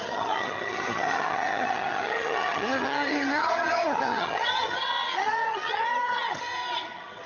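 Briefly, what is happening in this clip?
Spectators in a gym crowd shouting and cheering on a wrestler, many voices at once.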